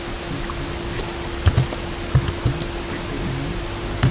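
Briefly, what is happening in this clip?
Typing on a computer keyboard: irregular keystrokes, some in quick runs, over a steady low hum.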